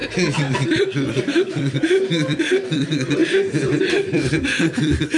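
Men laughing: a long run of short, rhythmic chuckles.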